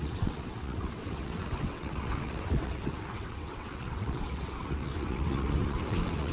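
Sea surf surging and washing through channels between black basalt rocks, a steady rushing hiss, with wind rumbling and buffeting on the microphone.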